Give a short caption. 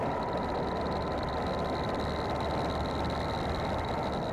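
Go-kart engine running flat out, heard from on board.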